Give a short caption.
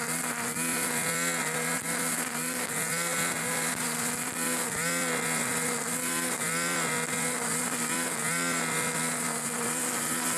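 Backpack brush cutter's small petrol engine running steadily while its 2.2 mm nylon trimmer line cuts grass. The engine note wavers a little as the line meets the grass.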